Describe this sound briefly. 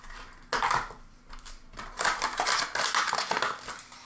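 Foil trading-card pack wrappers being torn open and crinkled: several bursts of ripping and crumpling wrapper.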